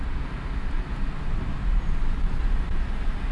cologne, innere kanalstrasse, stadtauswärts - fahrt über zoobrücke
innere kanalstrasse stadtauswärts - nach köln nord - anfahrt und fahrt über zoobrücke- nachmittags - parallel stadtauswärts fahrende fahrzeuge - streckenaufnahme teil 05
soundmap nrw: social ambiences/ listen to the people - in & outdoor nearfield recordings
27 August 2008